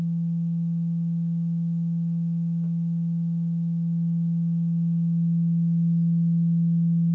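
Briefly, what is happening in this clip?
Steady low pure tone.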